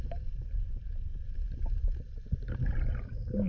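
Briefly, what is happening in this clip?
Muffled underwater water noise: a low steady rumble with several louder rushing surges as a hand sweeps water across the sandy seabed. A faint steady high tone runs underneath.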